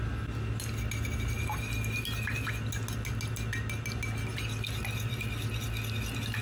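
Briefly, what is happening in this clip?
Wire whisk beating a thin egg-and-milk mixture in a ceramic bowl: rapid clicking and clinking of the wires against the bowl, with liquid sloshing.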